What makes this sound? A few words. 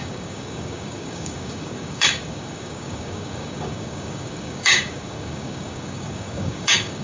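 spoon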